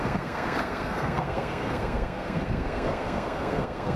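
Loud, steady wind on the microphone mixed with the wash of sea surf.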